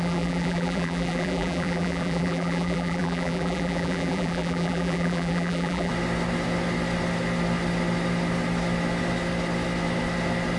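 Steady background hum with an even hiss and a low tone that does not change.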